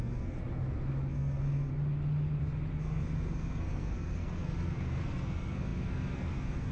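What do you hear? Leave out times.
MAZ-103 city bus under way, heard from inside the cabin: its engine hum and steady road noise.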